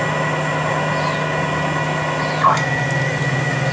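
A CNC router's 420 oz-in stepper motors driving the axes along ball screws on a traverse, a steady whine of several tones. The tones shift a little under three seconds in as the move changes.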